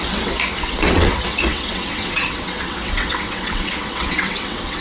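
Kitchen tap running into a bowl of peeled potatoes as they are rinsed by hand in the sink, with a loud knock about a second in and a few light clicks after it.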